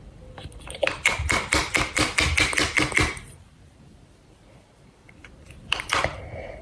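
Sharp clicks from handling a clear plastic lip gloss tube: a fast run of about five taps a second for two seconds, then two more clicks near the end.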